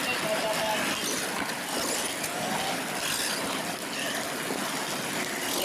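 Radio-controlled monster trucks driving through wet mud, their motors running and tyres working in the muck, under a steady hiss of rain.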